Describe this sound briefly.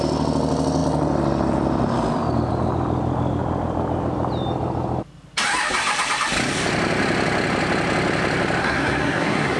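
Diesel pickup truck engine running loudly at a steady idle at the exhaust.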